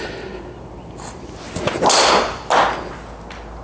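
A full driver swing: a whoosh that swells into the strike of the ball off the tee about two seconds in, followed about half a second later by a second, sharper knock.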